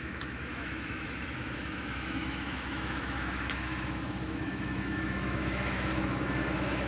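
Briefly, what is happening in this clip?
A steady low engine-like hum with a few sharp crackles.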